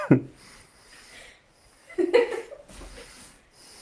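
A person breathing with effort in short breathy puffs, with a brief vocal sound about two seconds in, while crouched on all fours on the floor.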